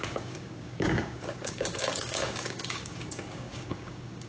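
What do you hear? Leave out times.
Handling of an Upper Deck Ultimate hockey card box as it is opened and its foil pack pulled out: scattered light taps, cardboard scrapes and crinkles of foil.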